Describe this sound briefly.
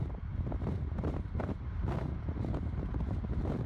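Wind buffeting the phone's microphone over the rumble of a moving vehicle, with irregular gusts throughout.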